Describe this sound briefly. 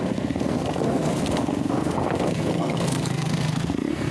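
Hero Xpulse 200's single-cylinder engine riding a dirt trail.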